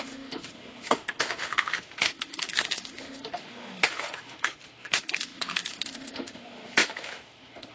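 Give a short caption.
Motor-driven homemade can crusher: a steady motor hum under irregular clattering and crunching as a crank-driven ram flattens aluminium drink cans.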